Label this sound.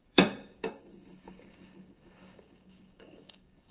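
glassware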